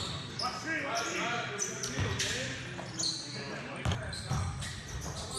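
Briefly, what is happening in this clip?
Basketball game on an indoor gym court: the ball bouncing on the floor in repeated sharp knocks, mixed with players' and onlookers' voices calling out, echoing in the large hall.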